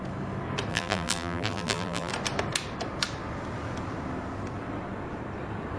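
Push-button desk telephone being dialled: about a dozen quick, irregular clicks of the keys over roughly two and a half seconds, ending about halfway through. A steady low hum of room tone runs under it.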